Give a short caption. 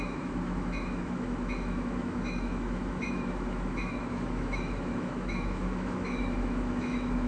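Diesel locomotive-hauled train approaching, its engine running steadily and growing gradually louder.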